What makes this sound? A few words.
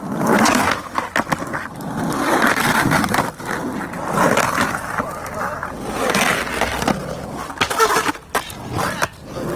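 skateboard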